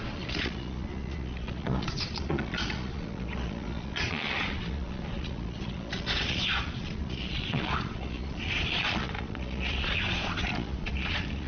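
A plastic spoon clicking and scraping against a frozen red ice dessert in a plastic cup, with a few sharp clicks, the loudest about four seconds in. Softer scraping and mouth sounds from eating the ice follow.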